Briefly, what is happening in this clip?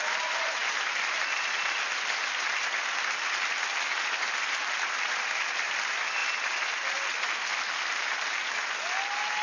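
Theatre audience applauding steadily, a dense, even clapping that holds its level.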